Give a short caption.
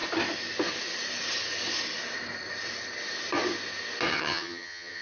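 Wooden spoon knocking and scraping against a non-stick pot as stiff ugali dough is pressed and turned: a handful of short, sharp knocks spaced irregularly, over a faint steady hiss.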